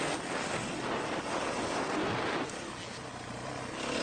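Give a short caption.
Yamaha YZ450F's single-cylinder four-stroke engine being ridden hard, its revs rising and falling, with a couple of short drops in level where the throttle eases off. Heavy wind noise on the microphone throughout.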